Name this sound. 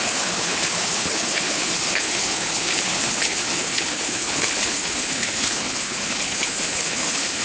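waterfall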